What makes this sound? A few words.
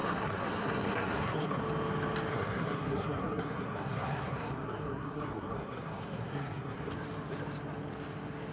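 fire truck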